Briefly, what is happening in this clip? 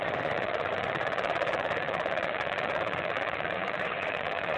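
US Navy Sikorsky H-60 Seahawk helicopter running on the ground with its twin turboshaft engines and rotors turning, a loud steady rush and chop.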